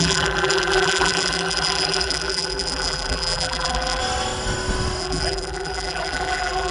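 Blade 330X electric radio-controlled helicopter in flight: the steady whine of its motor and spinning rotors. It is loudest for the first couple of seconds, then fades as the helicopter flies farther off.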